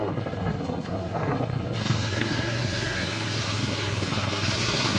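Motorcycle engine running at low road speed with wind and tyre noise on a wet road. About two seconds in the sound changes suddenly and a louder, wider hiss of wind and tyres joins the engine.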